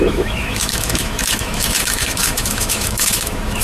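Small clear plastic bag of glass beads crinkling and crackling as it is handled and opened by hand, a run of irregular light clicks.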